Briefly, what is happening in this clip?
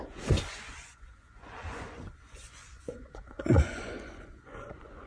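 A person's breathy puffs and sniffs close to the microphone, a few times.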